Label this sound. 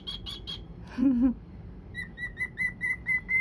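cockatiel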